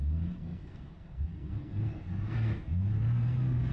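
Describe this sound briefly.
A 4x4 SUV's engine revving under load as it climbs out of a mud pit.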